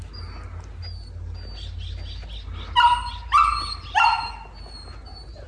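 A dog barking three times in quick succession, high-pitched, about halfway through, with faint bird chirps in the background.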